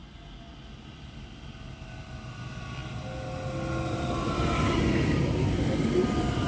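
Electric multiple unit, a Bombardier Talent 2, approaching and passing close, getting steadily louder. Rumbling wheels sound under several whining tones from the traction drive that fall slightly in pitch as it slows into the station.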